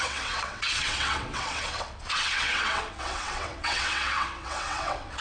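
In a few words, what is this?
hand plane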